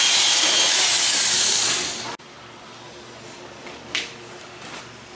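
Hair dryer blowing a steady, loud rushing hiss over short-cut hair. The hiss cuts off abruptly about two seconds in, leaving low room tone with a few faint clicks.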